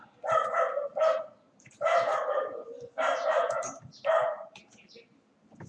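A short recorded singing voice played back through small computer speakers, thin with no low end. It comes in four brief phrases with gaps between them.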